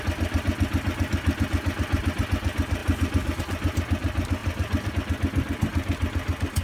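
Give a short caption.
A small fishing boat's engine running steadily, its firing pulses coming fast and even without any change in speed.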